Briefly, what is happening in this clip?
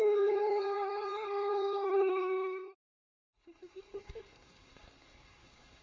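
Long, drawn-out canine howls, one after another.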